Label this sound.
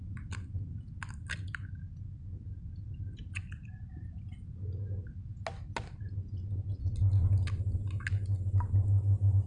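egg beating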